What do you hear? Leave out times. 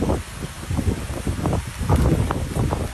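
Strong typhoon wind buffeting the microphone.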